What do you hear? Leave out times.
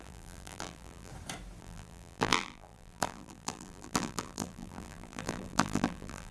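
Plastic clicks, knocks and clatters from an Epson L380 ink tank printer's housing being handled and closed up after the pickup roller repair.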